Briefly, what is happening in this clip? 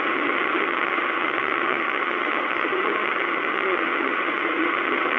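AM radio reception full of hiss and static, with faint speech from weak stations buried in it. The hiss is cut by five brief silent gaps as the receiver is stepped from one frequency to the next.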